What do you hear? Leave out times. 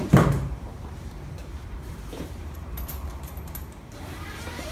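Bugaboo Cameleon3 stroller canopy being extended by hand.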